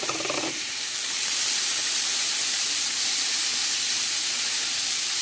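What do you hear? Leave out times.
Sausage, onions and freshly added diced tomatoes and celery sizzling in a hot non-stick frying pan, stirred with a plastic spatula. The sizzle swells as the wet vegetables hit the pan.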